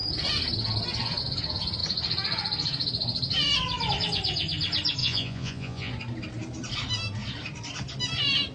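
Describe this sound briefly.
Zebra finches chirping and calling.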